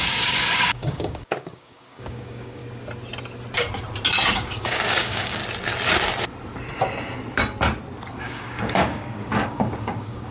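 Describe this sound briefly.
Kitchen handling sounds: dishes and utensils clinking and a countertop toaster oven's door being pulled open, with several sharp clicks and knocks and two longer bursts of hiss.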